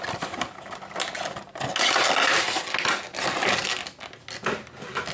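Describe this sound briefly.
Cardboard window box and clear plastic insert of a Funko Pop vinyl figure being opened and handled.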